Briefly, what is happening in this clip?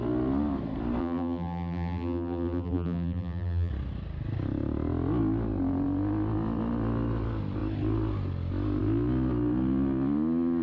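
Dirt bike engine heard from on the bike while riding a dirt trail, its pitch rising and falling again and again with throttle and gear changes.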